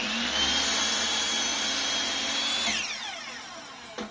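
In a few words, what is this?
power tool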